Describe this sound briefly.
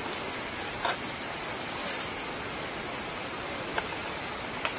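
A steady, high-pitched insect chorus in tropical forest.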